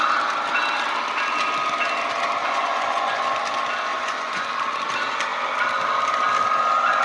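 Model train running past on its track: a steady electric motor whine with the rattle of wheels rolling over the rails, swelling a little as the cars pass closest.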